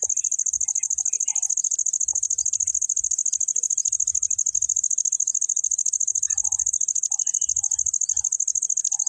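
Insects trilling: a steady, high-pitched chirring with a fast, even pulse that does not let up.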